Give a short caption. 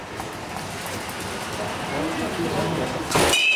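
A handful of sharp clicks.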